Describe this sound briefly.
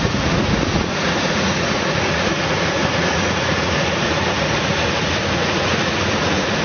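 A-10 Thunderbolt II's two General Electric TF34 turbofan engines running as it taxis: a steady jet rush with a thin high whine.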